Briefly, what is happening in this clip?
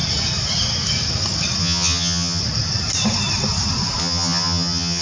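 Forest ambience: a steady high-pitched insect drone over a low rumble.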